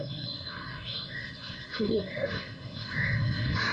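Small birds chirping: scattered short calls throughout, with one louder, sharper call just before the end.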